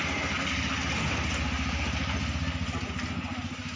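Small motorcycle or scooter engine running at idle, a steady pulsing low rumble that fades near the end.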